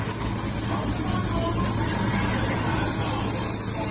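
Pieces of beef, pork and offal sizzling on a tabletop yakiniku grill over open flame: a steady, even hiss with a low hum underneath.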